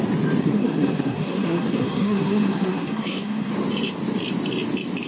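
Busy street traffic: motorbike and car engines idling and moving in a steady rumbling din. A bit past halfway, a rapid high-pitched dinging joins in, about three strokes a second.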